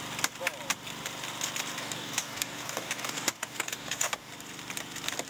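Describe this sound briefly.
Hydraulic rock splitter wedged into a core-drilled hole, its power unit running steadily while the rock gives sharp cracks and snaps.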